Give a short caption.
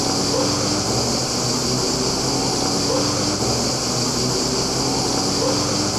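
Steady, high-pitched chorus of cicadas.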